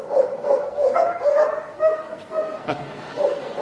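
Police dog barking repeatedly in short, pitched barks, about two to three a second.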